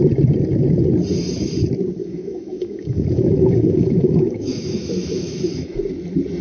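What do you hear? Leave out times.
A diver breathing underwater through a scuba regulator.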